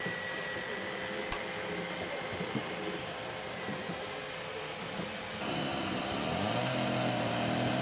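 Power tools running steadily on wood, with a thin steady whine. About five and a half seconds in, a louder tool with a low hum takes over.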